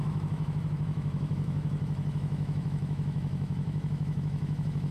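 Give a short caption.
Motorcycle engine idling steadily, a constant low hum that does not change in speed.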